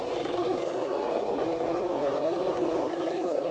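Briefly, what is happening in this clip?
KTM 500 dual-sport's single-cylinder four-stroke engine idling.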